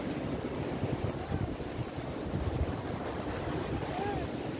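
Rushing white water of a rapids ride churning past a raft, a steady dense roar, with wind buffeting the microphone.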